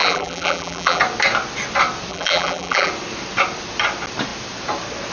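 Irregular sharp metallic clicks, some with a short ring, as the drill press's quill return-spring housing is turned by hand to wind up the spring tension.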